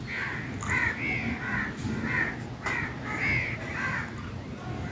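Birds calling: a string of short, arched, repeated calls, about two a second.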